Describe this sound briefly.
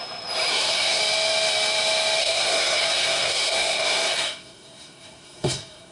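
Cordless drill with a 2 mm bit running steadily, drilling into a plastic graphics-card fan.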